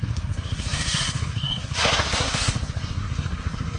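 A small engine running steadily with a fast, even throb. About two seconds in, a cast net being thrown makes a short rushing swish and splash on the water.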